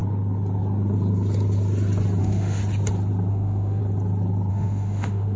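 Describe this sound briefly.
Hisense twin-tub washing machine's wash tub running: a steady low motor hum as it churns water and clothes, with a few faint clicks.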